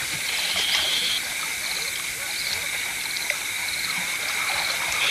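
A steady, high-pitched night chorus of calling animals. A second, higher-pitched band of calling comes and goes, about half a second in and again near the end.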